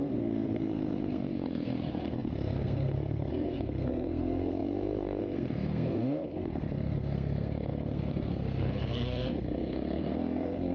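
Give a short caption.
Motocross bike engine revving hard as the rider races, its pitch climbing and falling with the throttle and gear changes, heard from a helmet-mounted camera.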